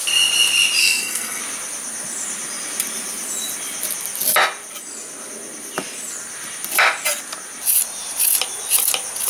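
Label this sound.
knife chopping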